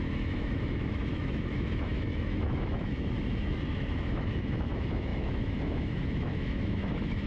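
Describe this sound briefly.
Honda CRF300 Rally's single-cylinder four-stroke engine running at a steady pace while riding.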